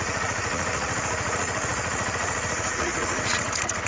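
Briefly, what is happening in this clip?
Motorcycle engine idling in gear on its stand, driving the rear wheel and chain, with bursts of hiss from an aerosol chain lube sprayed onto the moving chain.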